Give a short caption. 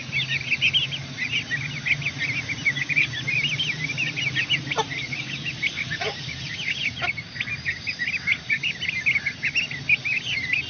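A brood of chicks peeping continuously as they feed, many short high cheeps overlapping, with a low steady hum underneath.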